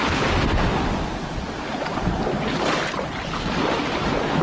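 Small, gentle sea waves washing up on a sandy beach, loudest in about the first second and then softer, with wind rumbling on the microphone.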